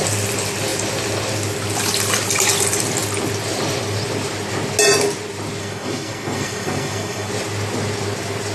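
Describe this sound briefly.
Thin tamarind-tomato-spice liquid pouring from a vessel into a hot kadai of fried onions, splashing and running steadily.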